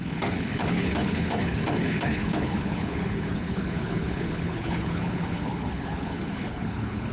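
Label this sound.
wooden boards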